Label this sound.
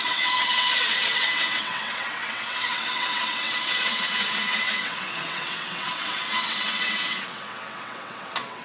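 bandsaw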